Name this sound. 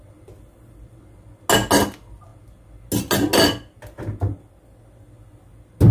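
spatula scraping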